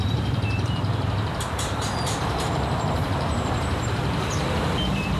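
Steady low rumble of passing road traffic, with scattered short high chirps and whistles from caged songbirds and a few quick clicks about two seconds in.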